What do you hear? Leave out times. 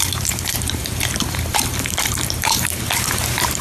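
German Shepherd licking and smacking creamy peanut butter off a metal spoon: faint, irregular wet clicks and smacks of tongue and jaws.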